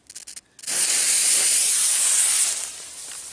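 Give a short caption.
A lit firecracker fuse crackling and spitting.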